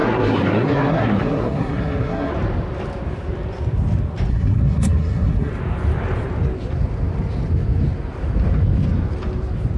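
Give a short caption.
Sukhoi Superjet 100's twin PowerJet SaM146 turbofan engines heard in flight.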